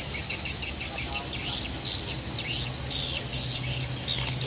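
Steady low drone of a passenger speedboat's outboard motors running across the river, under high chirps repeating about four times a second. Near the end a brief high tone with overtones sounds over it.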